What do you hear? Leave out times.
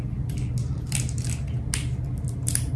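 Small, scattered plastic clicks and scrapes of AA batteries being pressed and seated into a wireless mouse's battery compartment, over a steady low hum.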